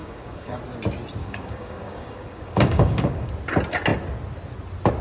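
Ceramic plates being handled and set down on a stainless-steel counter: scattered clinks and knocks, the loudest cluster about three seconds in.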